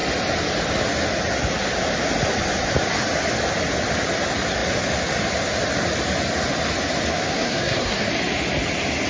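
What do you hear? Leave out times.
Rushing water of a clear mountain stream tumbling over rocks and small cascades into pools, a steady rush.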